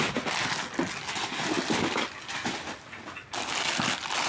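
Plastic wrapping crinkling and rustling as items are handled and shifted about in a box, with a brief lull about three seconds in.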